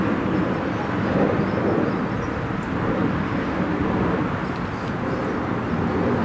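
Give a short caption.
Steady outdoor background noise with a distant engine drone.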